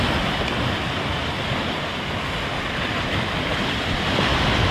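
Sea waves washing onto the shore, with wind, a steady rushing noise that gently swells and eases.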